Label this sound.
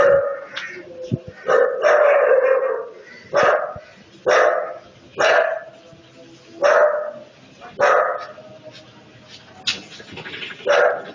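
dog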